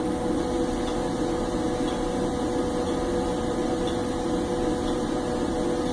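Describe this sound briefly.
Steady electrical hum with a thin constant tone, broken only by a few faint light clicks.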